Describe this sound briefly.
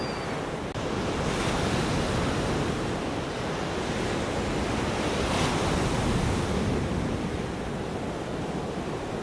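Ocean surf washing ashore: a continuous rush of waves that swells louder as each wave breaks, several times over.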